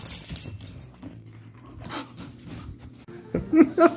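Huskies panting and snuffling close to the microphone, with a few short, louder sounds near the end.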